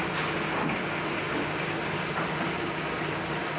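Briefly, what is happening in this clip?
Dishes and utensils knocking and clinking on a stainless-steel kitchen counter as a dessert is plated.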